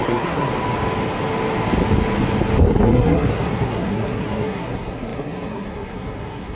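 Steady rush and hum of the air-curtain blowers above the metro exit doors, with a louder gust of air about two and a half seconds in as a door is pushed open and passed through; the noise then fades.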